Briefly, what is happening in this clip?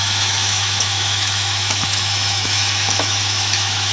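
Vibratory feeder tray buzzing with a steady low hum while plastic zipper pulls rattle along its track, with scattered sharp clicks.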